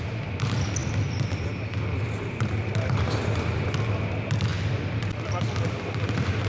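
Basketballs bouncing on a hardwood court in a large arena, irregular thuds and knocks from several balls at once, with voices in the background.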